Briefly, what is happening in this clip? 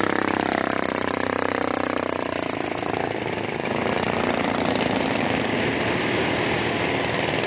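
Small engine of a field threshing machine running steadily.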